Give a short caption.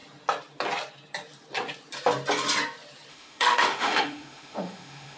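Metal spoon stirring tomato egg curry in a metal kadai, with irregular clinks and scrapes against the pan.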